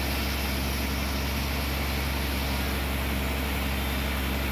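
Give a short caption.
Large band sawmill running with a steady, deep drone from its drive.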